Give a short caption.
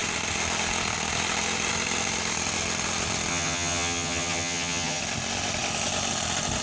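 Small O.S. FS-26S model engine in a 1/12-scale live-diesel locomotive running at a steady speed while the loco drives along the track, with a steady high whine over it.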